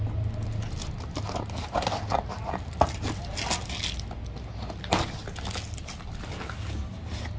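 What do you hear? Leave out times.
Plastic wrap and packing tape crinkling and cardboard tearing as a courier parcel is ripped open by hand, in irregular rustles with scattered sharp crackles.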